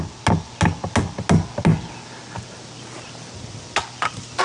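Hand tools striking wood: a quick, even run of about six sharp knocks, roughly three a second, then a pause and three more knocks near the end.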